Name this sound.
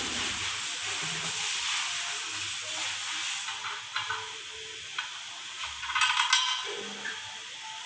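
metal parts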